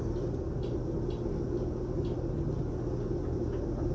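Steady low rumble of background noise in a small room, with a few faint, short ticks.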